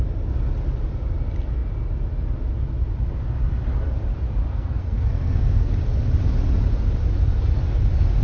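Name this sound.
motorcycles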